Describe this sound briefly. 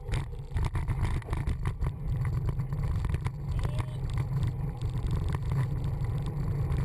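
Wind buffeting the microphone of a camera mounted on a moving road bike: a loud, steady low rumble.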